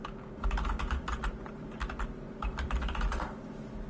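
Typing on a computer keyboard in two short runs of keystrokes, entering a web address.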